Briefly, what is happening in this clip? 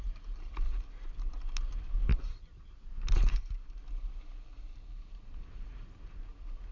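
Mountain bike rolling over a dirt pump track, heard through a ride-mounted camera: a steady low wind rumble on the microphone and tyre noise on the dirt.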